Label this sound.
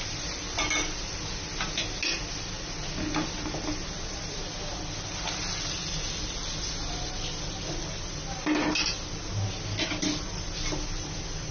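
ladle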